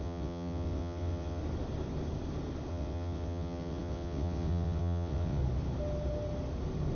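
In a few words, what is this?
car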